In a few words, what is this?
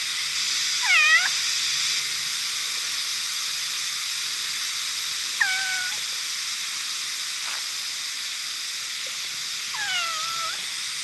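cat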